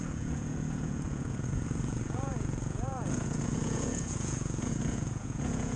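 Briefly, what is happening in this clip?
Dirt bike engine running while riding a trail, rising and falling in pitch several times as the throttle opens and closes.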